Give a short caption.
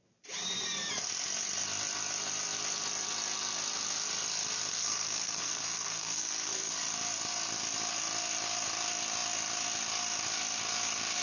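Catpower 4226 cordless impact wrench hammering as it drives an 8x100 mm lag screw into the hard, knotty part of a wooden log.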